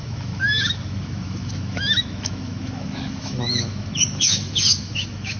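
Infant long-tailed macaque giving short, high squeaking calls that glide upward, about one every second and a half, with a louder quick run of them about four and a half seconds in.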